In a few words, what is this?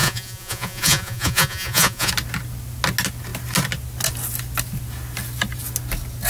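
pencil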